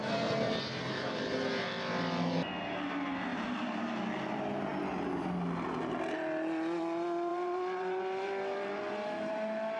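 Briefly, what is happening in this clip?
Mirage M12's Cosworth DFL V8 race engine at full throttle, its pitch climbing again and again through the gears with upshifts in between.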